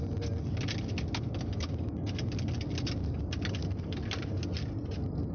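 Plastic Beyblade packaging crinkling and crackling as it is handled and pulled open, in many quick, irregular clicks and rustles, over a steady low rumble inside the car.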